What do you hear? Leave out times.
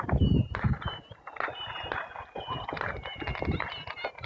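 Distant fireworks going off.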